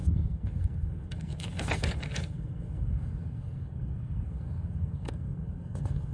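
Stacked sheets of notebook paper being handled: a sharp click near the start, then a burst of crisp paper rustling about one and a half seconds in and a couple of single clicks near the end, over a steady low rumble.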